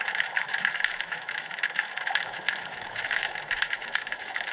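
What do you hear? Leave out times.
Underwater ambient noise heard through a submerged camera: a steady crackling hiss, with a few short low thumps.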